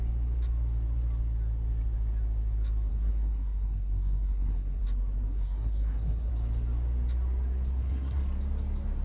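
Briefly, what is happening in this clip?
Honda B20B non-VTEC four-cylinder with an aftermarket Vibrant muffler, heard from inside the Civic hatchback's cabin, running at low revs with a steady low drone; its pitch shifts a little a few times as the car pulls through a lot.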